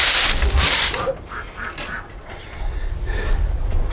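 Rustling swishes of a bundle of dry twigs being handled and bound into a broom, a few quick bursts in the first second, after which it falls much quieter.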